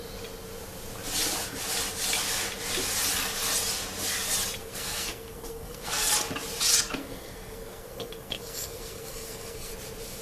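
A run of short, scratchy rasping strokes, about a dozen, from about a second in until about seven seconds in, over a steady low hum.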